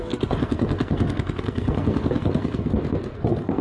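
Paintball markers firing rapid, overlapping strings of shots, several a second, thinning out near the end.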